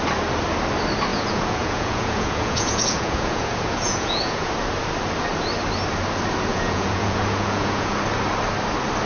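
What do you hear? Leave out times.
Outdoor ambience: a steady faint hiss with several short, high bird chirps scattered through it, and a faint low hum that fades in and out.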